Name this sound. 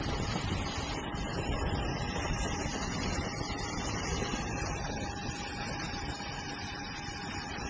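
wind and rain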